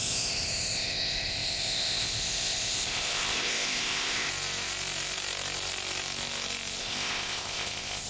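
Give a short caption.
Handheld pulsed laser cleaner (LightWave 300GM) running its beam across a metal surface to matte it: a steady hiss with a low machine hum underneath.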